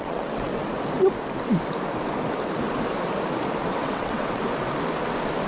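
Mountain stream running over rocks, a steady rush of water. Just over a second in there is a short, loud, pitched blip, with a fainter one about half a second later.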